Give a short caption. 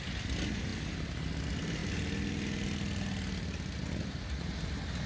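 A column of vintage motorcycles, Harley-Davidsons and Indians among them, running together as they pull away one after another. The engines rev up and ease off repeatedly over a steady low rumble.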